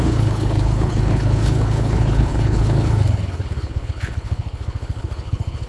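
Motorbike engine running under way, then dropping about three seconds in to a quieter, even idle.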